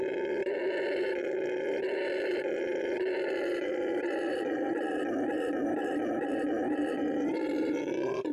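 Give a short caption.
Howler monkey howling.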